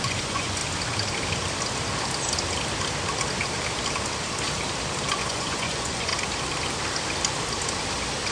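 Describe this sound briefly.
Washing machine drain water pouring steadily from the drain hose into a laundry sink.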